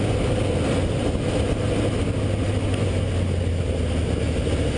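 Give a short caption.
A motorcycle engine under way, heard from the bike carrying the camera. Its pitch rises and falls slowly as the revs change through the curves, over a steady low rumble.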